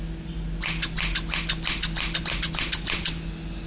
Scissors cutting hair